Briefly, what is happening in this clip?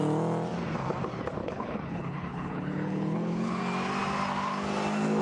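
Subaru Impreza rally car's flat-four engine revving hard, its note climbing and dropping again and again as it accelerates out of and lifts into tight corners.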